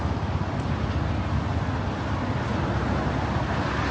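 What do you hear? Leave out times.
Street traffic: motor vehicles passing.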